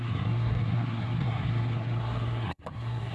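A fishing boat's engine idling, a steady low drone, with two very short gaps where the sound cuts out.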